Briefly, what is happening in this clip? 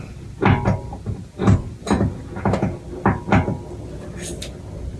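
Scattered knocks and clicks of a metal over-the-door hook rack rattling against a wooden door, with a few short bursts of a cordless drill working at screws that have been painted over and will not come out easily.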